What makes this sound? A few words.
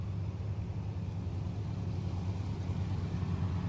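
tractor engine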